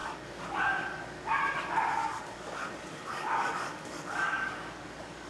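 Dogs in kennel runs barking in about four short bursts.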